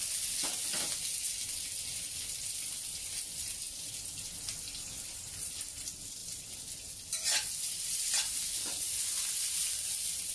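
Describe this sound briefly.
Sliced onions frying in a little oil in a wok.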